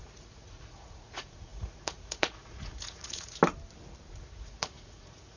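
Wood fire crackling, with about six sharp, separate pops from the burning logs, the loudest a little past the middle.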